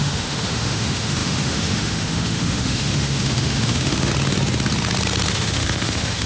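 Antique pre-1929 motorcycle engines running as the bikes pull away from the start one after another, a steady low engine sound with a fast firing beat.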